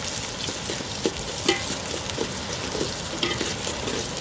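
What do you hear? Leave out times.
A metal ladle clinking and scraping in a steel cooking pot of hot melted fat.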